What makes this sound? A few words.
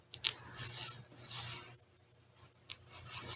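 sandpaper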